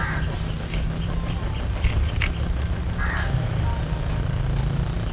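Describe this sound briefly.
A chorus of insects holding a steady high-pitched drone, over a low rumble of the handheld microphone moving.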